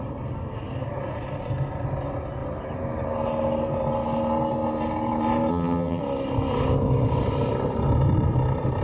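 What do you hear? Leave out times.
Giant-scale (50%) radio-controlled Cub model airplane flying overhead, its engine and propeller droning steadily.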